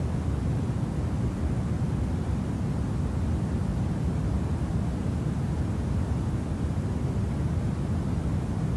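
Steady static noise, soft and weighted toward the low end rather than hissy, holding the same level with no changes.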